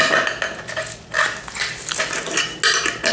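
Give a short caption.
Candy sprinkles rattling against a glass jar as it is shaken.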